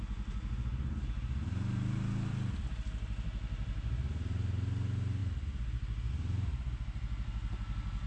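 Side-by-side UTV engine running, revved up twice: a short rise about one and a half seconds in and a longer one around the middle, settling back to a steady low run in between and after.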